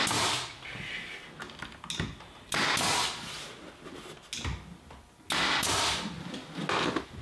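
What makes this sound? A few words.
wood boards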